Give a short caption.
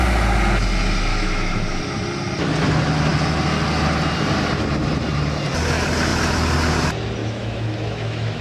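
Deutz-Fahr 6060 HTS Climber combine harvester running under load while harvesting wheat: a steady engine hum with the dense noise of the threshing machinery. The sound changes abruptly several times, at cuts between shots.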